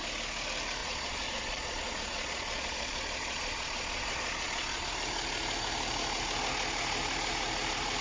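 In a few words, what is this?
truck engine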